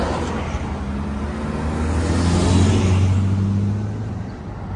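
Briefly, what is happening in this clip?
Road traffic on a multi-lane street: about five cars pass one after another, their tyre noise swelling and fading.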